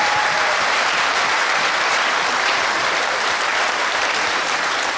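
A large audience applauding: many hands clapping in a dense, steady patter that eases slightly near the end.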